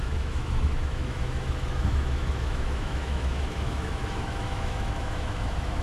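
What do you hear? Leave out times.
Steady rumble and hum of vehicles in a parking garage.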